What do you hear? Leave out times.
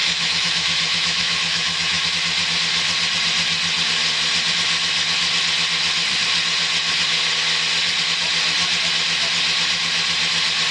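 Starter cranking the Oreca 07's Gibson V8 in long restart attempts that do not catch.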